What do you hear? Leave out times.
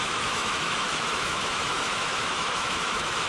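Turbojet engine of a TMS-65 decontamination truck running flat out, blasting a water spray into a vapour cloud: a steady, even rushing hiss that never changes.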